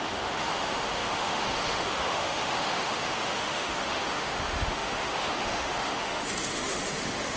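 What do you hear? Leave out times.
Steady outdoor background noise with small birds chirping over it.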